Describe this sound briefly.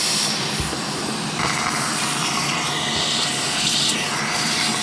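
Shop vacuum running with a narrow homemade nozzle made from a quarter-inch hose, sucking up sawdust. A steady rush of air with a constant whine, the hiss shifting as the nozzle moves over the dust.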